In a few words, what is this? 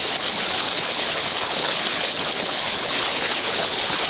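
stream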